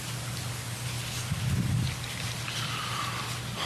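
Steady hiss with a low hum underneath: the open courtroom microphone's background noise during a pause in testimony.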